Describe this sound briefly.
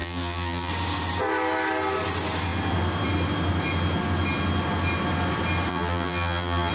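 Two EMD GP40-series diesel locomotives, each with a 16-cylinder 645 engine, drone steadily as they haul a loaded coal train past.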